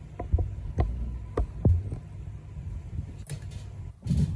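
Low steady hum with a few short, dull thumps and knocks, the loudest about two seconds in.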